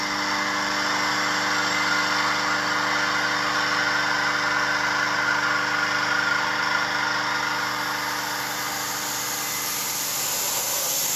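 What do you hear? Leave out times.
CNC machining centre milling aluminium under flood coolant: steady machine running with several held tones under a hiss of coolant spray.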